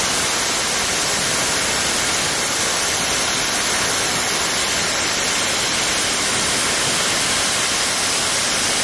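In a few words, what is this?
static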